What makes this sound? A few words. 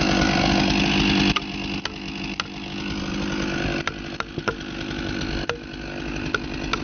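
chainsaw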